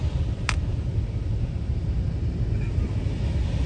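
Steady low rumble of a running rooftop package HVAC unit, heard from inside its return plenum, where return air is drawn around a large flex supply duct that fills most of the cavity. A single sharp click comes about three-quarters of a second in.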